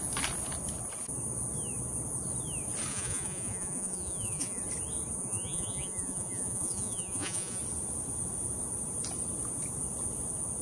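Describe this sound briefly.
Outdoor ambience at a pond: a steady high-pitched insect drone, with scattered bird chirps and a few faint clicks.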